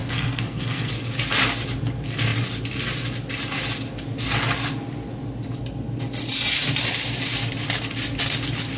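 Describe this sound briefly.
Sheets of aluminium highlighting foil crinkling and rustling in irregular bursts as they are handled, folded and placed in the hair.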